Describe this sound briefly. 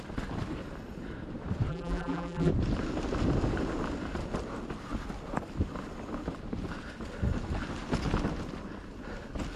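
Mountain bike descending a dirt trail at speed: tyres rolling over loose dirt with frequent knocks and rattles from the bike over bumps, and wind buffeting the camera microphone.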